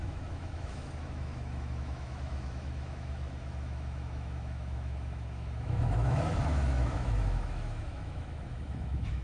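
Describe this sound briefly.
Subaru Forester Sport's turbocharged flat-four engine heard at the stock factory muffler's twin tailpipes.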